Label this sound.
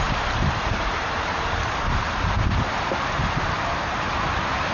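wind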